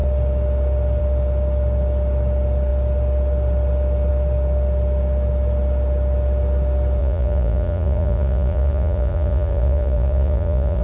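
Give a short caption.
Towbarless aircraft tractor's engine running steadily, heard from inside its cab: a deep constant rumble with a steady whine over it.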